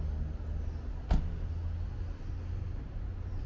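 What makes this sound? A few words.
rumble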